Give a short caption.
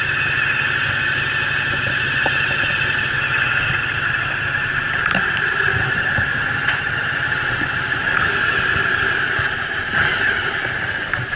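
Yamaha Drag Star 1100's air-cooled V-twin idling steadily.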